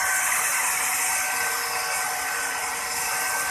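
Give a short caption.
A Crown CT11001 electric router winds down, its whine falling.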